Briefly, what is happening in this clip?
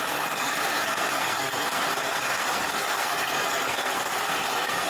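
Electric jug blender running loud and steady as it grinds shallots, garlic, turmeric, ginger and chillies with water into a spice paste.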